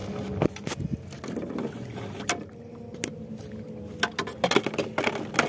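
Scattered knocks, clicks and rubbing in a small wooden rowboat as fishing gear and the phone are handled, over a faint steady hum.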